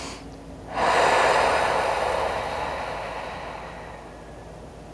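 A woman's long audible breath out through the mouth, like a sigh, starting suddenly about a second in and fading away over about three seconds.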